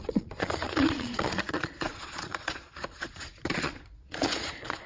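Crinkling and rustling of cellophane sleeves and paper packing being handled in a cardboard box, with many small clicks and taps, stopping briefly about four seconds in.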